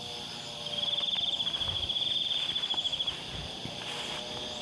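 Insects trilling in a rapid, pulsing high buzz, loudest from about one to three seconds in, over a steady high hum of other insects.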